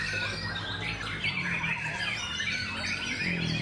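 White-rumped shamas (murai batu) singing, a dense run of overlapping whistled and chattering phrases with no pause, over a low steady hum.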